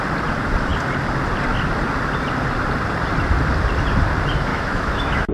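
Steady rush of running creek water, with faint short bird chirps over it. The sound turns duller just before the end.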